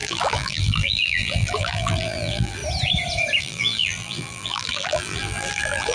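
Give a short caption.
Several birds calling together: many quick falling chirps high up and a lower call of short notes repeated in series, over a low rumble and a few splashes of water.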